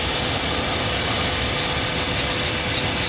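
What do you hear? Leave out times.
Freight train hauled by a VL11 electric locomotive running through without stopping: a steady rumble of wheels on rail with clickety-clack and occasional sharp clicks, a steady hum underneath, and a brief squeal.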